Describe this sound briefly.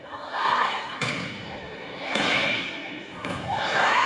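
A volleyball being struck.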